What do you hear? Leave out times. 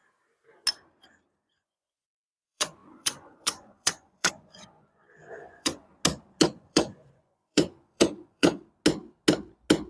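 Hammer striking a steel plugging chisel, driving it into soft old lime mortar between bricks to break the mortar away.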